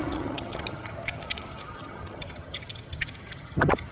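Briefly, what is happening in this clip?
A young kitten lapping milk from a shallow bowl: runs of quick, small wet clicks and smacks.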